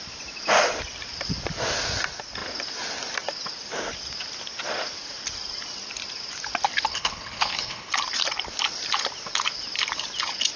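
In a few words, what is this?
warthog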